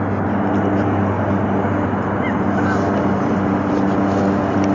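A steady low engine hum over outdoor background noise, with a few faint short chirps partway through.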